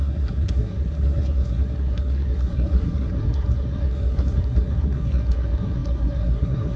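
Cabin noise of an Embraer 190 jet rolling along the runway after landing: a steady low rumble from its GE CF34 turbofan engines and wheels, with a constant whine and a few faint ticks of cabin rattle.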